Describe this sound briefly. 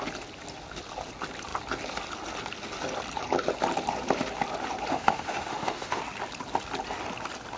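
Water from a garden-hose-fed PVC water wand jetting into soil, washing out a tunnel: steady trickling and gurgling of muddy water, with many small crackles and clicks.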